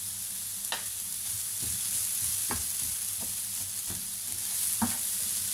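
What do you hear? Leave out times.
Spiced potato filling sizzling in an aluminium frying pan as a silicone spatula stirs and breaks up the potatoes. Over the steady hiss of the frying come scattered sharp taps and scrapes of the spatula against the pan.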